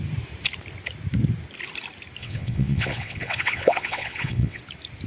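Water splashing and sloshing as a tilapia is rinsed by hand in shallow pond water, the splashes thickest past the middle, with intermittent low rumbling underneath.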